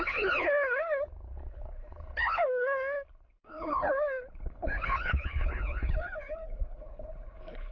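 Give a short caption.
Killer whales (orcas) calling underwater.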